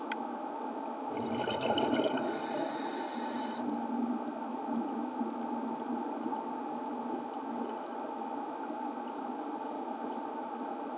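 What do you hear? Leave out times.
Scuba diver breathing through a regulator, heard underwater.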